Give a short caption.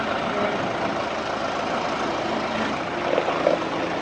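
Ingersoll-Rand telehandler's engine running steadily as the machine drives slowly across gravel.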